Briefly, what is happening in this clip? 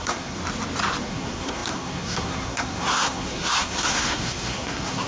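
Small woodcut knife cutting and scraping shavings out of a plywood block by hand, in short, irregular strokes.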